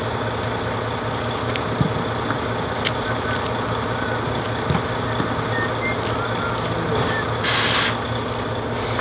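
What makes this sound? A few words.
bus engine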